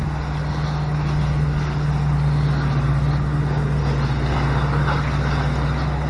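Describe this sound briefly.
Engine of a slow-moving vehicle running steadily as it drives along a rough track.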